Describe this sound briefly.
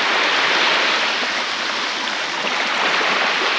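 Baltic Sea waves breaking and washing up on the beach.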